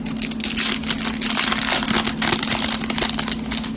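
Cellophane wrapper of a trading-card cello pack being torn open and crinkled by hand, a dense run of crackles that stops near the end.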